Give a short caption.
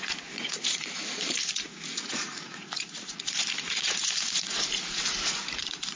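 Rustling and scraping of climbing rope, clothing and bark as a climber works against a pine trunk, with scattered sharp clicks of carabiners and rope hardware at irregular moments.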